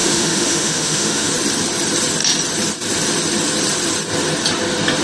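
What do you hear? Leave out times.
Vegetables stir-frying in oil in a hot wok.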